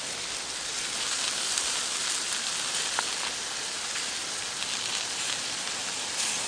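Barbecue-sauced chicken thighs sizzling on a charcoal grill grate, a steady hiss with a couple of faint pops.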